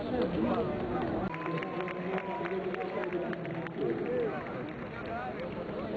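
Indistinct voices and chatter of a small crowd, with a quick run of sharp taps for a couple of seconds from about a second in.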